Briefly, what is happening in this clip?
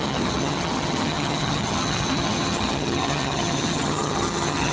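Shinkansen train, out of sight in the underground station, running with a steady rumble.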